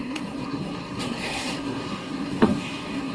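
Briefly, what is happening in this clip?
Steady low hum with a few sharp knocks.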